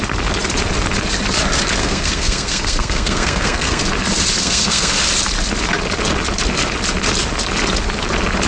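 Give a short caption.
Mountain bike riding fast down a wet dirt trail, picked up by the rider's GoPro Hero 9: tyres running through mud and standing water as a continuous rushing noise, with several brief louder surges.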